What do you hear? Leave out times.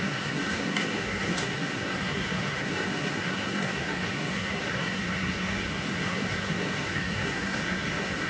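Small metal lathe running steadily with a motor hum while a hand-held tool is worked against a thin rod in its chuck, cutting a new worm shaft. Two short scraping bursts stand out.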